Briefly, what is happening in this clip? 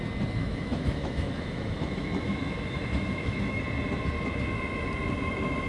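Avanti West Coast Class 805 Evero passenger train running into the platform and slowing, with a steady rumble and clatter from its wheels on the rails.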